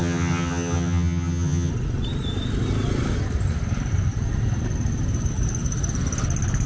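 Street ambience dominated by a steady low rumble of motorcycle and car traffic, with a thin high whine that grows stronger near the end.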